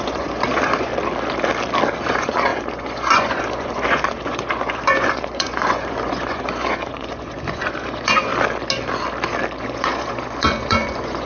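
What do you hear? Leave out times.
A spoon stirring a thick tomato and pepper sauce frying in oil in a pot: a steady sizzle under scraping strokes.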